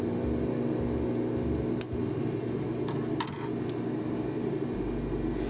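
Metal shears snipping thread, then set down with a sharp metallic clack on the sewing machine table about three seconds in, over a steady background hum.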